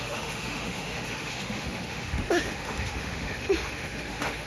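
Pool water splashing and lapping as a small child paddles through it: a steady wash of water with a few small splashes.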